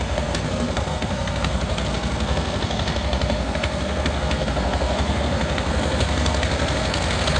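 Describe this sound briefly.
A boat's engine running steadily on the river, growing gradually louder as it comes closer.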